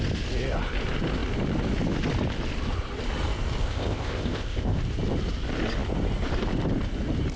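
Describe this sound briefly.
Wind buffeting the camera's microphone over the rattle and knocks of a mountain bike's tyres, chain and suspension on a rough, muddy downhill trail. The noise is steady and loud.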